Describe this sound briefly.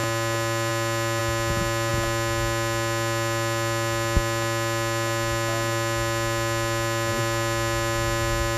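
Steady electrical hum with a dense stack of even overtones, unchanging throughout, with a few faint knocks.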